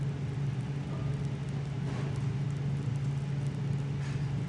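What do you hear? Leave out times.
Butter and scallop juices sizzling and bubbling in the shell on a wire grill over charcoal, a dense crackling hiss over a steady low hum.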